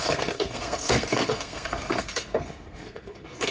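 Crinkling and light clicking of a Pokémon card box's packaging being handled and opened by hand, irregular small rustles with a sharper click about a second in.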